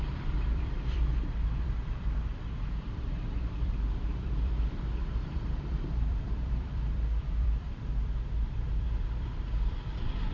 verkehrsgeräusche auf der A4 im nachmittags stau vor der ausfahrt düren
soundmap nrw: social ambiences/ listen to the people - in & outdoor nearfield
next exit düren, 8 June 2008, ~12:00